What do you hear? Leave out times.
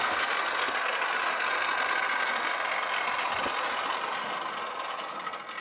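OO gauge model electric train running on its track: a steady whirr of the small motor and wheels on the rails that fades slowly as the train runs on.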